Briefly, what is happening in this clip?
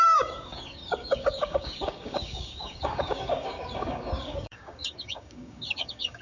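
Aseel chickens clucking and chirping.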